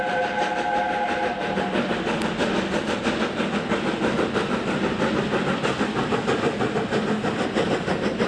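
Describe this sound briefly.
USATC S160 2-8-0 steam locomotive working a train, its exhaust beats growing louder as it approaches.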